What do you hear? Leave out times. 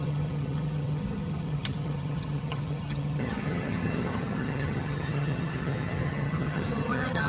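Hot chocolate dispenser's mixing motor running as it fills a paper cup.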